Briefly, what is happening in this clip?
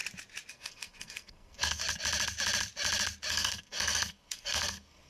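An AKS-74U-style electric airsoft rifle firing on full auto: a run of lighter rapid clicking.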